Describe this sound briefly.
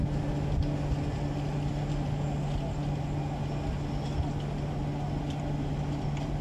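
Russian Railways passenger coaches rolling slowly along the track, with a steady low hum over a low rumble.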